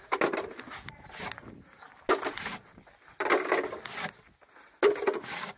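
A few sharp knocks and clatters, irregularly spaced a second or more apart, some trailing off in a short rattle.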